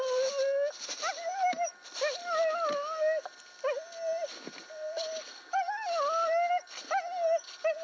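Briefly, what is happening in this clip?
A team of harnessed husky-type sled dogs whining and howling in wavering, overlapping calls while the team stands stopped, the sound of dogs eager to run again.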